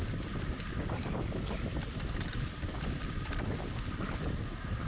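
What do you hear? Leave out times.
Wind buffeting the camera microphone on a mountain bike being ridden in a race, a steady low rumble with frequent sharp clicks and rattles from the bike over rough ground.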